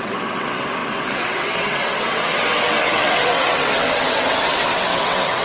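Drag-racing cars launching from the line and accelerating flat out down the strip, the engine noise building to its loudest about three to four seconds in as a car passes close by, then easing.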